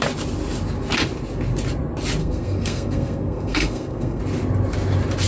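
Paper rustling and crackling as a paper lai see envelope is handled and opened to get at the banknotes inside, in scattered short crackles, the sharpest about a second in.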